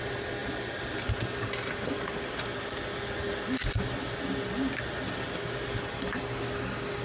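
Scattered light clicks and taps of hands working an orange suction cup on the phone's glass screen and handling playing cards, with a louder knock about three and a half seconds in, over a faint steady hum.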